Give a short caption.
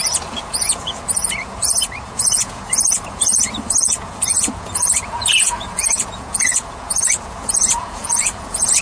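Budgerigar chick begging for food: short high chirps repeating all through.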